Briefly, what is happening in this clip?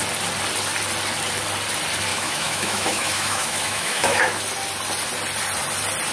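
Chicken pieces sizzling steadily as they braise in oil and spiced gravy in a pan, with a few short scrapes and knocks of a plastic spatula stirring them against the pan.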